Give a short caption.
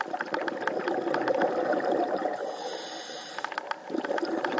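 Underwater scuba breathing through a regulator: slow breaths swelling and fading, with short hissing bursts of exhaled bubbles a few times, over a faint crackle of fine ticks.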